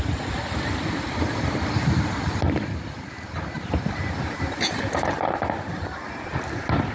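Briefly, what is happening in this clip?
Fireworks display.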